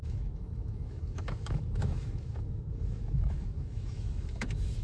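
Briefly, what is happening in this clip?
Low, steady rumble of engine and tyre noise heard inside the cabin of a slowly moving car, with a few faint clicks and knocks now and then.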